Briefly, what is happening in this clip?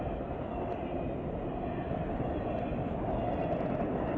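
Passenger cars of a train passing close by at speed.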